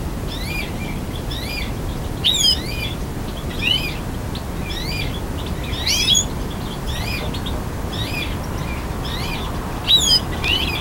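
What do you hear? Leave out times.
Eurasian bullfinches chirping.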